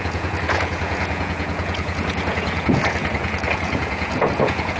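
Boat engine running steadily with a low, even pulse, with a few short louder sounds about three and four and a half seconds in.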